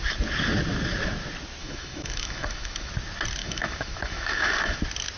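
Handling noise from fishing gear being picked up: rustling, then a run of sharp clicks and taps from about two to five seconds in.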